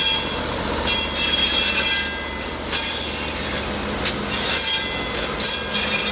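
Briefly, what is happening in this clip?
Passenger train creeping around a tight curve: the wheels of the passenger cars squeal against the rails in several high tones, with scattered clicks from rail joints.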